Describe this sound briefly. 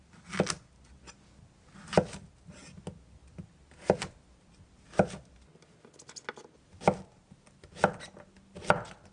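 Chef's knife chopping on an end-grain wooden cutting board.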